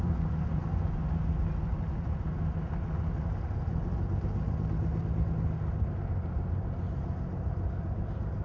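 Car engine running at idle: a steady low rumble.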